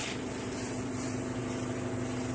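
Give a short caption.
A steady machine hum, holding the same tone throughout.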